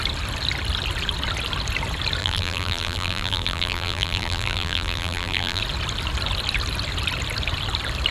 Grybeliai, Lithuania, beavers dam
Underwater microphone under the frozen beavers dam